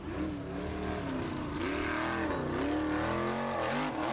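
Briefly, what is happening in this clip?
Formula Offroad hill-climb buggy's engine revving hard on a steep dirt climb. The pitch swings up and down repeatedly.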